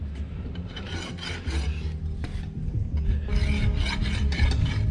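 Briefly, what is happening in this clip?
Farrier's rasp worked in quick repeated scraping strokes.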